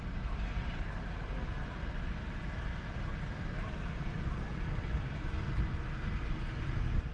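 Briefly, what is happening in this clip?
Outdoor street ambience: a steady low rumble of road traffic under faint voices of people nearby.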